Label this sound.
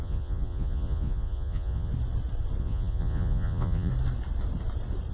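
craft materials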